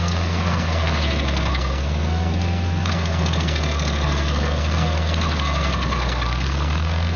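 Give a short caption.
Rayco RG50 stump grinder's engine running steadily.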